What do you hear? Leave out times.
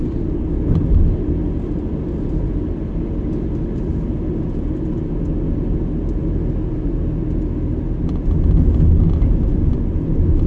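Car driving at low speed, heard from inside the cabin: a steady low rumble of engine and tyres on the road, swelling a little louder a few times.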